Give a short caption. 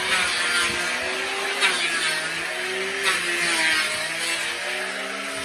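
Handheld electric saw starting abruptly and cutting through wooden planks, its motor pitch dipping and recovering as the blade bites into the wood.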